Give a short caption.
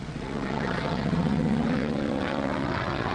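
Propeller biplane's piston engine droning overhead, its pitch sliding down and back up several times as it passes and circles.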